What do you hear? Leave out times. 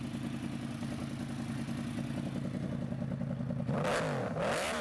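2014 Yamaha YZF-R1's 1000cc crossplane-crank inline four idling steadily through aftermarket Toce slip-on exhausts.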